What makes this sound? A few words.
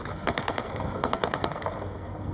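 gunfire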